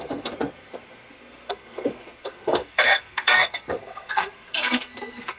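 Janome MC9450 computerized sewing machine tying off a locking stitch: a few quiet, irregular clicks and taps.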